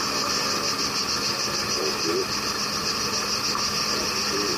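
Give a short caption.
Insects chirring in a rapid, even pulsing, high-pitched and continuous.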